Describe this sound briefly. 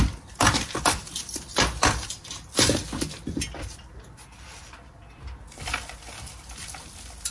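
Hammer blows on the top course of an old brick wall, knocking bricks and mortar loose.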